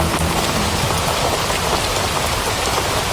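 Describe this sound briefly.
Rain.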